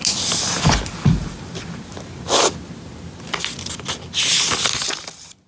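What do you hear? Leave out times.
Paper handling and a pen scratching across a notebook page.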